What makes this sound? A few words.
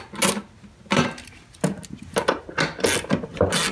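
ratchet wrench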